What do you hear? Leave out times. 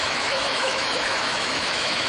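Steady outdoor background hiss with faint short high chirps now and then.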